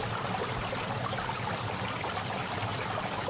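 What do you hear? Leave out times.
Aquarium water trickling steadily, a continuous running-water hiss with tiny crackling splashes.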